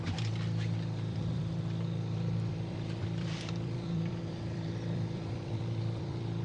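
A boat's motor running with a steady low drone, with brief splashes from a hooked king salmon thrashing at the surface near the start and again about three seconds in.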